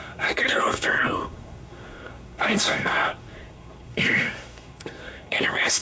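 A man whispering close to the microphone in short phrases with pauses between them.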